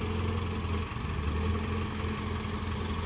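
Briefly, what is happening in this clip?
Hino Dutro dump truck's diesel engine idling.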